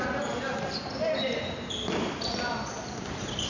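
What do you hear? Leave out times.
Basketball dribbled on a wooden gym floor.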